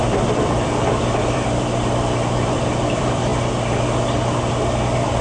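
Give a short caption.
Electrolux EFLS517SIW front-load washer running its wash cycle, the drum tumbling wet laundry.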